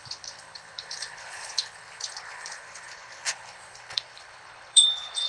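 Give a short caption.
Water being thrown over a cow's back as it is bathed.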